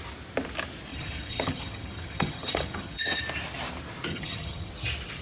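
Small taps and scrapes of painting gear and crockery on a wooden table, with one sharp ringing clink of crockery about three seconds in, the loudest sound.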